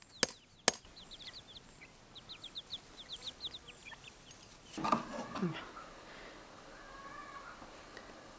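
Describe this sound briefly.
Chickens calling.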